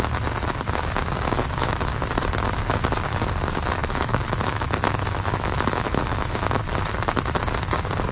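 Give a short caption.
Steady rain falling on an umbrella held overhead and on a wet paved road: a dense, even hiss thick with tiny drop ticks.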